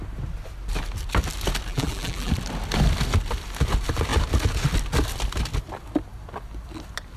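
Fireworks being rummaged out of a cardboard box and handled: a busy run of clattering knocks, rustles and crackles, densest in the middle and thinning out near the end.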